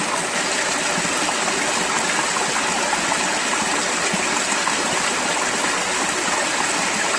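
A small stream cascading over a mossy rock ledge into a pool: a steady splashing flow of water that cuts off abruptly at the very end.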